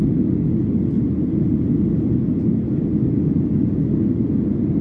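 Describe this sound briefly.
Steady, even cabin roar of a jet airliner climbing after take-off: engine noise and rushing air heard from inside the passenger cabin.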